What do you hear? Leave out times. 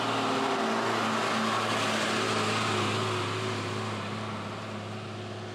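Motor vehicle engine and road noise.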